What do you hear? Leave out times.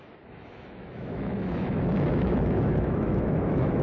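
Rocket engines igniting and lifting off: a sudden burst of rushing noise at ignition.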